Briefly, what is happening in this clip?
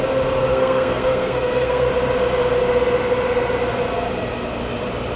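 Seibu 2000 series electric train running.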